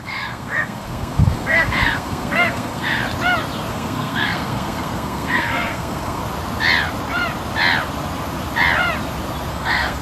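Gulls calling over and over: a long series of harsh, down-slurred calls, two or three a second. A low thump sounds about a second in.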